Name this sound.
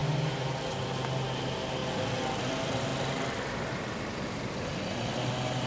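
car engine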